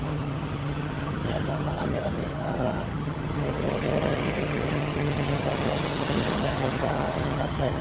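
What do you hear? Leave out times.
Motor scooter engine and surrounding city traffic, a steady low rumble as the scooter pulls away from a standstill and rides slowly through traffic.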